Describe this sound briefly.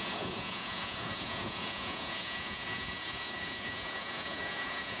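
Jet airliner's turbofan engines running close by as it taxis.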